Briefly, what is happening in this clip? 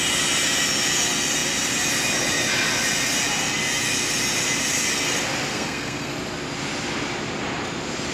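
JCB Loadall telehandler running under load while its boom lifts and extends, with a loud, steady high-pitched hiss over the engine.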